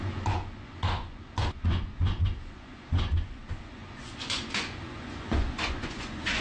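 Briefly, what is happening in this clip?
Sharp knocks and taps as a wall tile is pressed and tapped into place in its adhesive.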